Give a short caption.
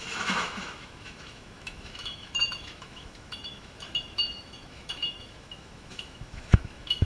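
Glassware clinking again and again as a cocktail is made.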